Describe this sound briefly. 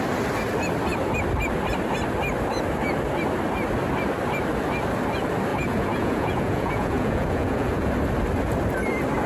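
Ocean surf breaking and washing steadily.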